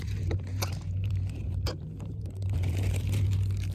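Clear plastic zip-top bag being handled and crinkled close to the microphone: a run of rustling crackles with a few sharp clicks.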